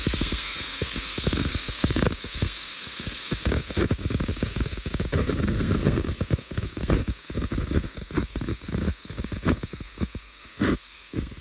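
Plasma torch of a Tauro CNC plasma cutting table cutting steel plate: a steady hiss under a loud, irregular crackle of the arc. Over the last few seconds the crackle breaks up into separate pops.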